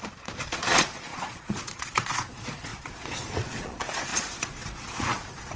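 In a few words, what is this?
bubble wrap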